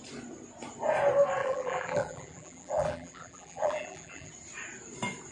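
A dog barking several times, the first call the longest.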